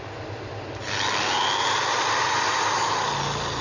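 Polymak 10 mm 450-watt corded electric drill running free, with no load on the chuck. It runs quietly for about a second, then the motor speeds up sharply to a loud, steady whine that holds to the end.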